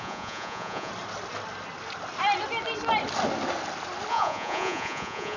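Swimmers splashing in a pool, a steady wash of water noise, with children's high-pitched calls breaking in twice, about halfway through and again near the end.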